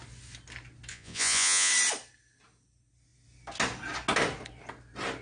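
A handheld power tool runs in one short burst of under a second. After a pause come several sharp clicks and knocks.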